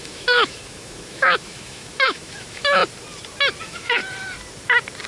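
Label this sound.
monkey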